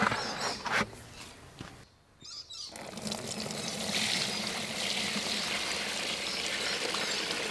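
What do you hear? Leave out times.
Liquid weed-tea fertiliser poured from a bucket through a plastic mesh sieve into a plastic tub.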